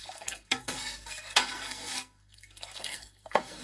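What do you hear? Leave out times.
A long metal spoon stirring liquid in a large pot. The liquid sloshes and splashes.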